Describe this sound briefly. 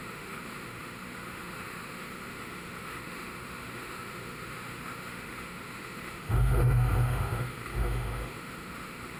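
Steady rushing of a river in flood.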